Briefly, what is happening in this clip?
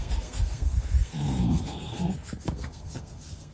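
A hand rubbing a sleepy English bulldog's belly fur, with a few low thumps.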